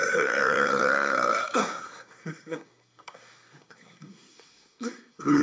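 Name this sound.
burp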